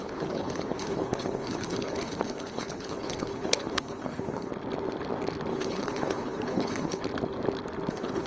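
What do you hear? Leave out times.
Bicycle rolling along a rough paved road: steady tyre noise with constant rattling from the bike and its camera mount, over a steady hum, with a couple of sharper clicks.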